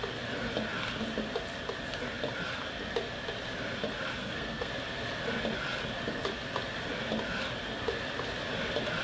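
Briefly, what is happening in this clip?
Chopped vegetables stir-fried in a carbon-steel wok over a commercial gas wok burner. A metal ladle scrapes and clacks against the wok again and again, with frying sizzle over a steady rush of noise.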